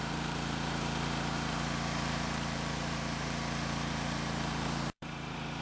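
Ditch Witch walk-behind trencher's small gasoline engine running steadily under load while the machine digs a trench. The sound cuts out for an instant a little after five seconds in.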